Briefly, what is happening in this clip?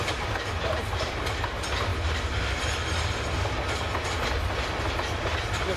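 Freightliner bogie hopper wagons of a long freight train rolling steadily past, wheels clattering over the rail joints in a continuous clickety-clack.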